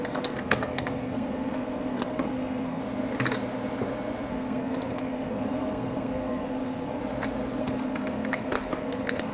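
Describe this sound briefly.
Typing on a computer keyboard in several short bursts of keystrokes, over a steady low hum.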